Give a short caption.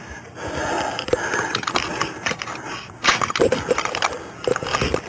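Body-worn camera rubbing and knocking against the wearer's uniform and gear as he moves: a string of scrapes and sharp knocks.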